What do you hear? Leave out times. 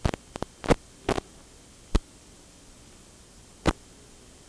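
Steady hiss and hum from an analog FPV video receiver's recorded audio channel, broken by about a dozen loud, irregular bursts of crackling static as the drone's video signal breaks up.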